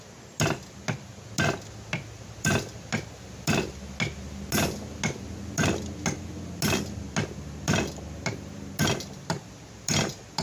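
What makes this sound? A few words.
hammering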